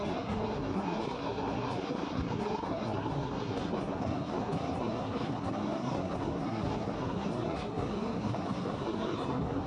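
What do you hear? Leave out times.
Helicopter hovering low overhead, its rotor and turbine noise loud and steady.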